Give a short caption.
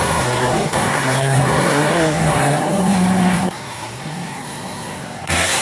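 Off-road racing buggy's engine revving hard again and again.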